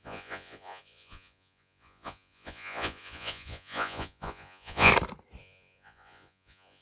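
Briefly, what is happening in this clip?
Cardboard box being opened by hand.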